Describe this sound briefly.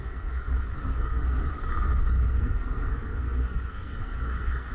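Motorcycle riding in traffic, heard muffled through a camera sealed in its waterproof case.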